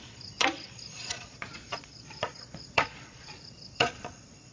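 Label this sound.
chopping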